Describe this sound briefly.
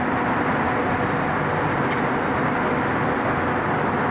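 Steady outdoor city noise heard from high above the streets, a constant roar of distant traffic and wind with a faint low hum.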